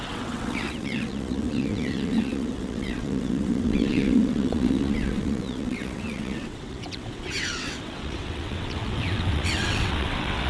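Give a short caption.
Outdoor natural ambience: birds chirping and calling.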